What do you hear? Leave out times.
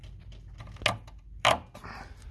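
Plastic trim panel and retainer clips pressed into place by hand, snapping in with three sharp clicks.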